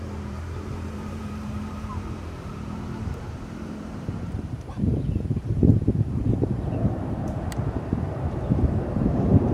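A steady low engine-like drone, then from about five seconds in, wind buffeting the microphone in uneven low gusts, the loudest sound, with a couple of faint clicks.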